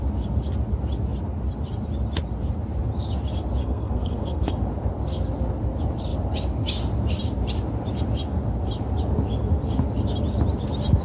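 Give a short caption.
Small birds chirping in many short, high calls throughout, over a steady low background rumble.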